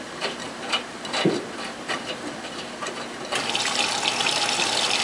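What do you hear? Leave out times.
Miele Touchtronic W3033 front-loading washing machine running a wash: water sloshing and hissing in the drum over a steady low hum.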